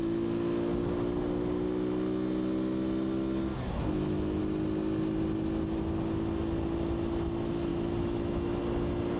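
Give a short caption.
Keller Crono 110 scooter's small single-cylinder four-stroke engine running hard while riding along a road.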